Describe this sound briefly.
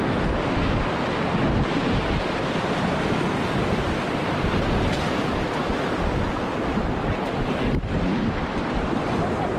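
Whitewater rapids rushing steadily around an inflatable kayak, mixed with wind buffeting the camera microphone.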